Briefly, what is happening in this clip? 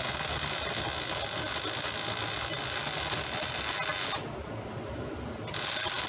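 Wire-feed (MIG) welding arc on a mild-steel plate, a steady crackling hiss.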